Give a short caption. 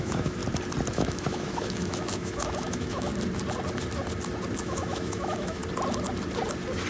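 Guinea pigs chewing hay and kale: faint, rapid crunching and nibbling clicks.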